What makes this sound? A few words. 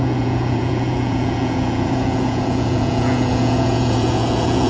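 truck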